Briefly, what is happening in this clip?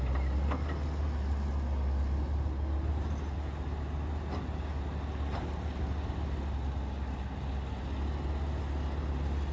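Diesel engine of a Caterpillar tracked excavator running under load with a steady low drone as it digs and swings soil into a dump truck. A few sharp knocks.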